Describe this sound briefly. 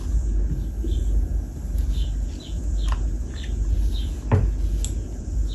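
Scattered small clicks and taps as seashells and a hot glue gun are handled and shells are pressed down onto cardboard, over a low steady hum. Faint short high chirps come and go throughout.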